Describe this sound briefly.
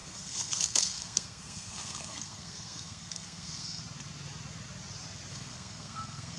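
Outdoor ambience.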